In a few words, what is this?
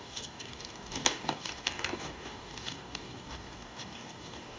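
helmet strap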